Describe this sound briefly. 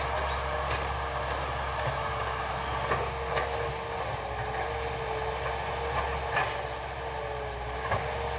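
Caterpillar hydraulic excavator's diesel engine running steadily with a low rumble and a wavering whine, punctuated by scattered knocks and clunks as it works.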